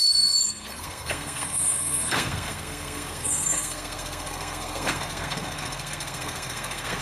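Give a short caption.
Iveco side-loading garbage truck idling on its diesel engine.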